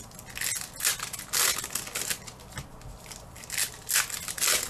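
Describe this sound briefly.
Trading card pack wrappers being torn open and crinkled by hand, with irregular sharp crackles and snaps of cards and wrapper.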